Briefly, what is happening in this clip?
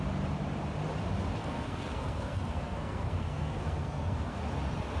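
Steady low rumble of city road traffic.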